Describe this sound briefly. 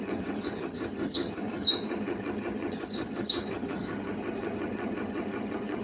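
Oriental white-eye singing.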